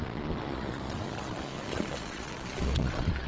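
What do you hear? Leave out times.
Steady rain hissing on canal water.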